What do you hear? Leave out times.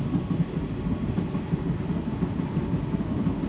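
An aerial fireworks barrage.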